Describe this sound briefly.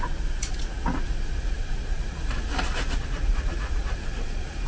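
A kitchen knife cutting komatsuna stems on a plastic cutting board: a few light taps and clicks.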